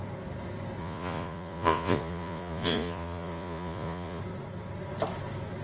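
Kitchenware being handled on a stainless-steel counter: about five short knocks and clinks, the loudest about one and a half seconds in.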